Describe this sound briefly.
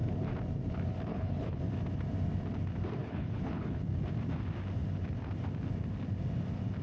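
Heavy wind rushing over an action camera's built-in microphone while a CFMoto 250NK single-cylinder motorcycle rides at road speed in rain, its engine a steady drone underneath. A few faint ticks sound through it.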